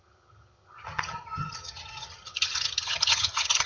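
A toddler's high-pitched squealing and shrieking, starting about a second in and growing louder and harsher near the end.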